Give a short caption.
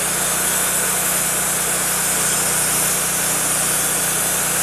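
Wood-Mizer LT40 portable band sawmill running steadily and loudly, its engine and turning band blade giving a steady whine over a hiss.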